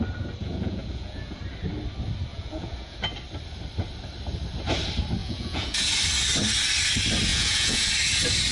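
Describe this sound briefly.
Ffestiniog Railway Double Fairlie steam locomotive David Lloyd George moving slowly, with a low rumble and scattered knocks.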